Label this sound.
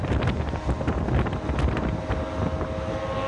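truck engine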